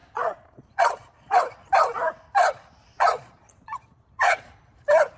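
A puppy barking and yelping in short calls, about two a second, while held on its back for a vaccine injection.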